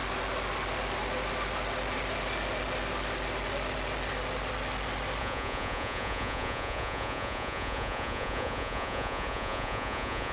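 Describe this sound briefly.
Fiat 480 tractor's three-cylinder diesel engine running steadily under load as it drives a wheat thresher, with the thresher's drum and straw being fed in mixed with the engine.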